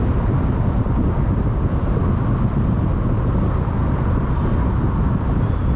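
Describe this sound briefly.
Steady road noise of a car driving on a city road.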